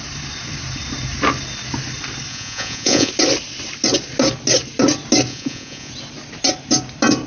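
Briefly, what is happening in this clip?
Chopped onion sizzling in hot oil in a metal karahi.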